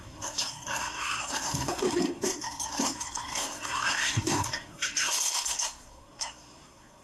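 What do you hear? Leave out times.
Handling noise: small objects clinking and rustling as they are moved about, with scattered knocks and clicks.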